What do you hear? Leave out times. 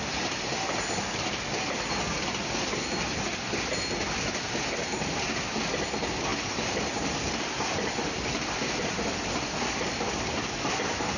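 Hinge joint field fence machine running: a steady, dense mechanical clatter that goes on without a break.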